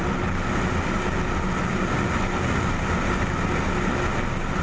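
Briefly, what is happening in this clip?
Light aircraft's engine and propeller running steadily in flight, with a constant hum under loud wind rush over the camera mounted on the outside of the plane.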